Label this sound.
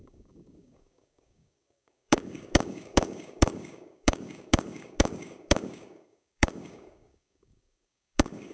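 handgun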